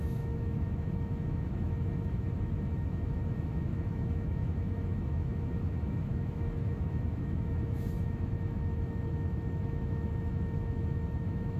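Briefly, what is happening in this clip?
Cabin noise in an Airbus A319-132 on approach to land: a steady roar of airflow and its IAE V2500 turbofan engines, with a steady hum tone over it. A few faint ticks come through now and then.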